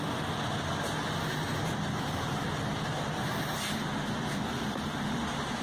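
HO scale model train running on the track: a steady rolling whir of wheels and motor, with a few short clicks.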